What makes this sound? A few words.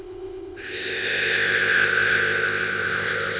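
breathing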